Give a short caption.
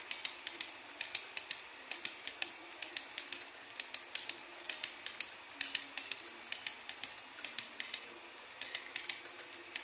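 Model freight train of hopper cars rolling past close by, its metal wheels clicking rapidly and irregularly on the track joints in quick clusters.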